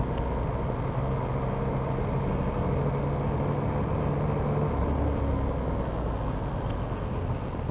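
Motorcycle engine running at low speed through town, heard from a camera mounted on the bike, with wind and road noise. The steady engine note changes about four and a half seconds in, as the throttle eases.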